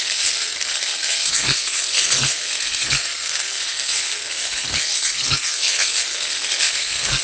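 Steady hissing static with a handful of short crackling pops at irregular intervals.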